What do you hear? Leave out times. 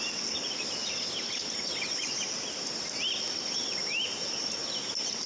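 Outdoor ambience: a steady high insect drone, with a bird calling in repeated short curved chirps at two points. A few sharp clicks and knocks as camping gear and food packets are handled and set down on the cloth and stones.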